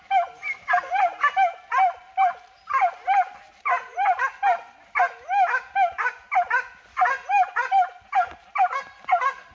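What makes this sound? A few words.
dog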